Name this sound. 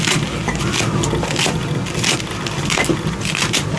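knife chopping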